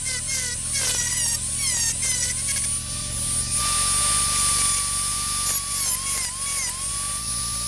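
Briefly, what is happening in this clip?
Dremel rotary tool hand-grinding the inside of a welded rifle receiver: a high electric-motor whine whose pitch dips again and again as the bit bites into the metal.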